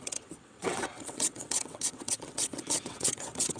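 A screwdriver turning a screw out of a metal license plate light housing: a run of short scraping clicks, about four a second, from about a second in.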